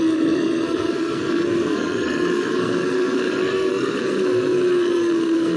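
Sportbike engine running steadily at high speed under a loud rush of wind noise, as recorded by a helmet camera. The engine note holds nearly level and sinks slightly over the last couple of seconds.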